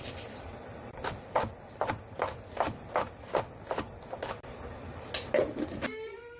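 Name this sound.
knife chopping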